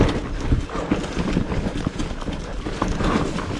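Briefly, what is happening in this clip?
Marin Rift Zone 3 full-suspension mountain bike clattering down a rock garden, its tyres and frame knocking and rattling over stones and roots in a dense, uneven run of knocks.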